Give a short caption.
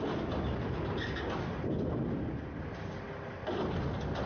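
Volvo tracked excavator running as its grapple pulls apart the wreckage of a demolished grain elevator, with a loud steady engine noise and scattered cracks and crunches of breaking debris.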